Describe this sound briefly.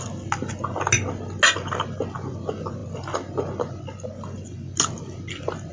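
Close-miked chewing and biting of juicy barbecue rib tips: wet, irregular mouth sounds with a few sharper clicks scattered through.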